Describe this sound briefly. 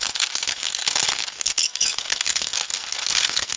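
Thin aluminum siding being cut by hand along a marked line: a long run of irregular sharp clicks and crunches of metal, with some squeaks.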